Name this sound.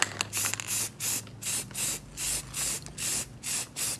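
spray can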